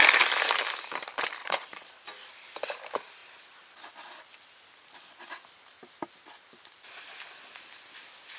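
Snails clattering into a hot wok and sizzling loudly, the sizzle fading over about a second and a half. Then scattered light knocks of a cleaver on a wooden chopping board, and a faint steady hiss near the end.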